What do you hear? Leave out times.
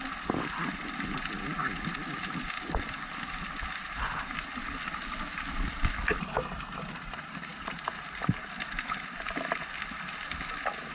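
Underwater ambience picked up through a camera housing.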